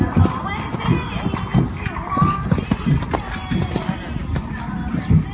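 Horse's hooves thudding on the sand arena footing in a canter, a loose run of dull beats.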